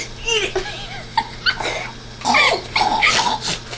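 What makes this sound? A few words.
human voice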